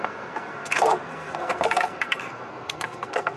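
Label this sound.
test light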